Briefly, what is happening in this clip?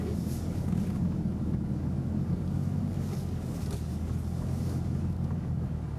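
Car heard from inside the cabin.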